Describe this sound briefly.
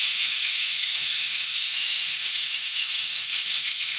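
Batter-coated green chillies (chilli bajji) deep-frying in hot oil, a steady sizzle.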